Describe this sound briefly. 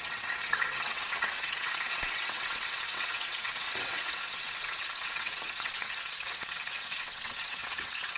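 Curry leaves frying in hot coconut oil: a steady sizzle full of spluttering crackles, from water in the leaves popping in the oil.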